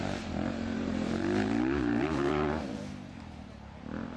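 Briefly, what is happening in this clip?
Motocross bikes' engines revving hard, the pitch swinging up and down again and again with throttle and gear changes as they race past.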